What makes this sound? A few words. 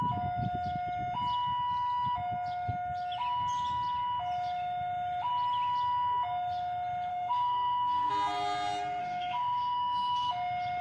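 crossing alarm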